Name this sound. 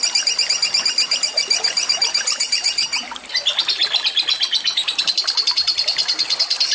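songbird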